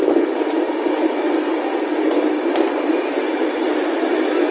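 Steady rumble and rattle of a passenger train running through a station, heard from aboard, with two sharp clicks, about a third of a second in and near three seconds.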